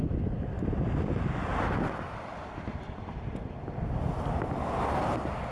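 Wind buffeting the microphone: a loud low rumble that swells twice and eases, with a few faint short high ticks over it.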